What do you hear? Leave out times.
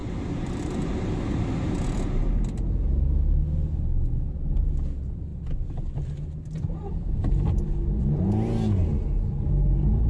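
Car driving in town traffic, heard from inside the cabin: a steady engine and road rumble.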